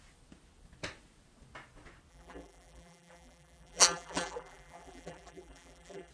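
Sharp clacks of golf balls being struck at a driving range: a fainter one about half a second in, then a loud pair close together about three and a half seconds in.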